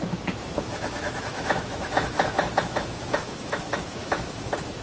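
Colored pencil strokes on drawing paper, lightly colouring in: faint, irregular scratchy ticks, several a second.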